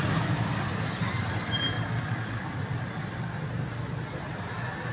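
Road traffic: a motor vehicle's engine running with a steady low hum under general street noise.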